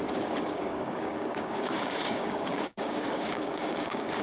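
Bubble wrap crinkling and rustling as it is pulled away from a camera lens by hand, with a few sharp clicks. It is quiet for about the first second and a half, then the crackling starts.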